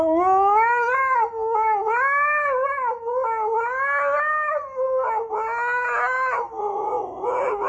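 Husky howling: one long, wavering howl that rises in pitch at the start, turns rough about six and a half seconds in, and breaks off near the end.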